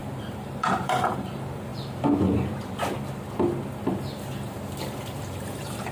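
Dishes being rinsed at a kitchen sink under a running tap: two sharp ringing clinks of crockery and steel utensils a little over half a second in, then a few duller knocks as pieces are set down and handled.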